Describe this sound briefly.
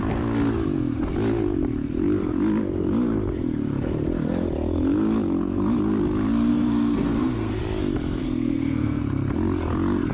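Dirt bike engine running under load, its pitch rising and falling again and again as the throttle is worked over the trail.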